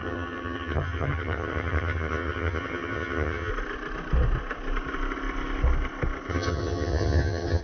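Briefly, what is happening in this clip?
Off-road vehicle's engine running at a steady pitch, with several low thumps along the way.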